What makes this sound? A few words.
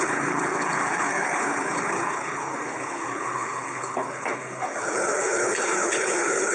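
wok frying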